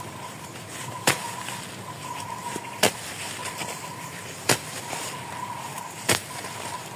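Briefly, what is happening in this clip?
A homemade hole punch, a serrated metal tube on a pole, is driven down through taut plastic mulch into the soil, and each hole is cut with a sharp crack.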